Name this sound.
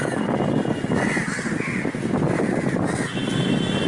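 crow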